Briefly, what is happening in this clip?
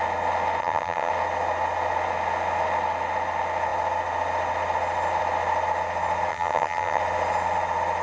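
Rollback tow truck's hydraulic winch system running, a loud steady whine over the truck's engine held at raised revs.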